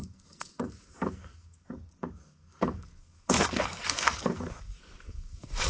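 A freshly caught ladyfish thrashing in hand, knocking against the plastic kayak hull about twice a second. About three seconds in comes a short rush of water and handling noise.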